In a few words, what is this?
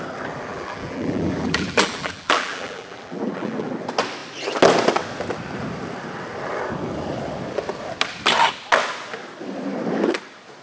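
skateboard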